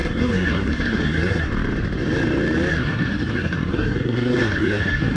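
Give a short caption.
An off-road race engine running hard through cross-country terrain, its pitch rising and falling constantly with the throttle.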